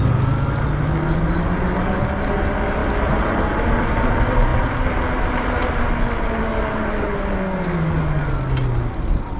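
Lyric Graffiti electric bike's motor whining as it speeds up, the pitch rising for about the first half, then falling steadily over the last three seconds or so as the bike slows under regen braking, over a steady rush of wind and road noise.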